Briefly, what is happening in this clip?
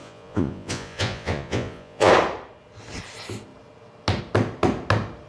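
Mallet striking the tops of long hardwood boards lying on a CNC router bed.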